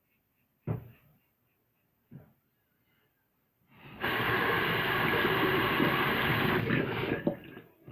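Bathroom sink tap running for about three seconds as a safety razor is rinsed mid-shave, with a sharp knock about half a second in and a few clicks as the water stops.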